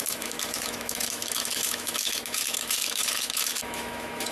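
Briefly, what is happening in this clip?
Dried vegetable flakes shaken from a sachet onto a block of instant ramen noodles in a steel pot.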